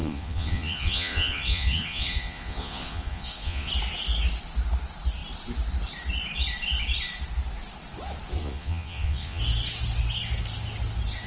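A songbird repeating the same short stepped phrase three times, about five seconds apart, over a low, uneven rumble.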